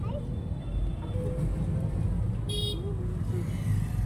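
Road noise inside a moving e-rickshaw: a steady low rumble of the ride and surrounding traffic, with a short vehicle horn toot near the three-second mark and faint voices in the background.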